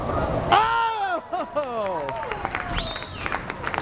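Bowling pins crashing as the final ball hits, followed by a group of men yelling and cheering at a perfect 300 game, with one long falling yell, then clapping.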